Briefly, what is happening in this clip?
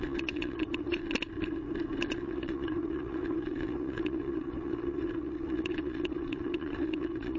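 Riding noise of a moving bicycle: a steady hum with clusters of rapid clicks and rattles from the bike and camera mount jolting over rough pavement.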